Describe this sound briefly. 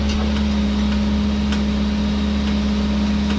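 John Deere 120 excavator's diesel engine running steadily.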